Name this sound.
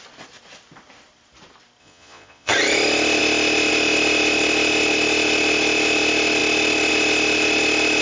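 air compressor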